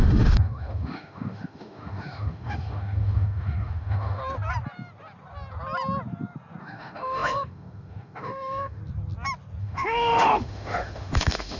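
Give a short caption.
Canada geese honking as a flock comes in over the decoys.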